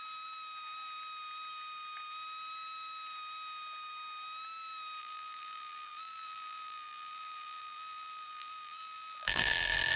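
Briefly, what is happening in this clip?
Stirling model engine running, a fast high-pitched mechanical whirring rattle, its joints making extra mechanical noise that may call for oil.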